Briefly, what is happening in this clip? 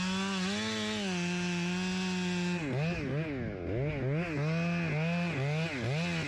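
Gas chainsaw cutting into a tulip poplar trunk: it runs at a steady high pitch.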